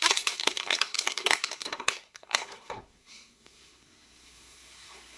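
Plastic packaging crinkling and crackling as it is handled to get a small toy figure out, dense for about the first three seconds and then dropping to faint handling noise.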